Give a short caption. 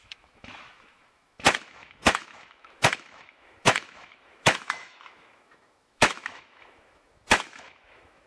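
Semi-automatic magazine-fed 12-gauge shotgun firing about twenty shots at close range.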